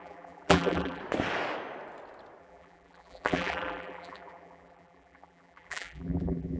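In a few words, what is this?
gunshots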